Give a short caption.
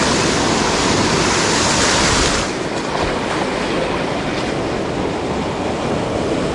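Ocean surf washing over rocks and up the sand, with wind rushing on the microphone.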